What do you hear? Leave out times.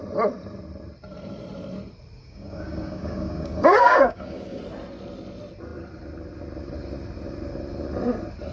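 Muzzled Anatolian Shepherd growling, with three loud barks.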